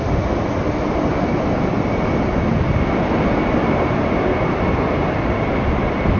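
Boeing 767 twin-engine jet at high thrust on its takeoff roll: a steady, deep rumble with a thin, steady whine over it.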